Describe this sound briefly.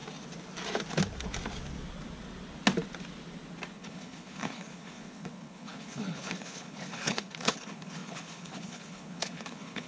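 Honeybee winter cluster giving a steady buzz from an opened hive, with several sharp knocks and clicks as the foam hive's parts and lid are put back on.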